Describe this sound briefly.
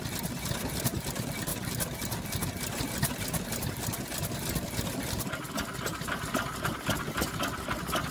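Several vintage single-cylinder stationary engines running together: a fast, busy clatter of exhaust beats and valve gear.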